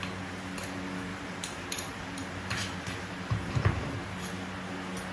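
Kitchen utensils and dishes clinking and tapping, with one louder dull knock about three and a half seconds in, over a steady low hum.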